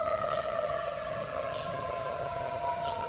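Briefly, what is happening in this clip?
Federal Signal 2001-AC outdoor warning siren.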